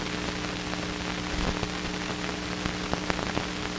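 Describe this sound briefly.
Steady hiss with scattered crackles and clicks over a low, constant electrical hum: the bare noise floor of an old film transfer with no soundtrack.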